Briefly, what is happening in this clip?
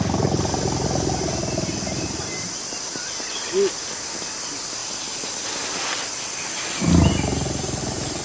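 Asian elephant calling.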